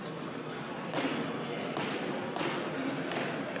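Four dull thuds, unevenly spaced, each followed by the echo of a large indoor hall, over a steady room hum.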